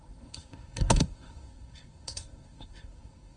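A few scattered clicks of a computer mouse and keyboard, the loudest about a second in.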